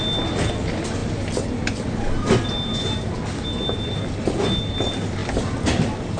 Ottignies-Louvain-la-Neuve, Belgique - In the supermarket
Quietly walking in the supermarket on a saturday afternoon. Japanese or chinese people prepairing sushis ans clients buying bottles.
3 December, 14:40